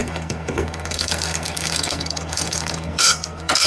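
Gloved hands handling metal saw blades and an angle grinder on an aluminum plate: cloth rubbing and shuffling with a few light clicks, then two sharper metallic knocks near the end.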